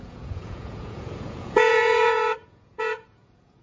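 Upgraded aftermarket horn on a Maruti Suzuki WagonR sounding: one honk of just under a second, then a short toot about half a second later.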